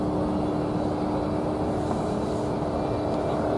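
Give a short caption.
A steady machine drone with several held tones over a constant outdoor rumble, not changing in level.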